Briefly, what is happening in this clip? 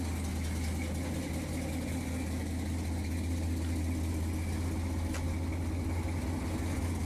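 A car engine idling steadily, loud and close, with an even low throb that holds throughout.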